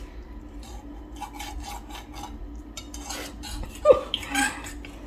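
Knife cutting into a baked ham in its pan: scattered clinks and scrapes of metal on the pan and plate, with a louder clatter and scrape a little past three and a half seconds in, over a faint steady hum.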